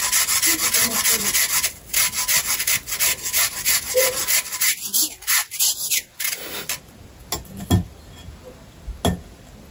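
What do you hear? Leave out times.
A carrot being grated on a long stainless-steel rasp grater.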